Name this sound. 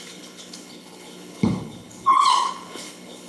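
monkey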